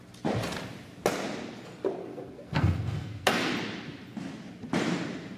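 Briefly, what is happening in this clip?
Baseballs smacking into catchers' mitts: about a dozen sharp thuds at irregular intervals, each echoing in a large gymnasium.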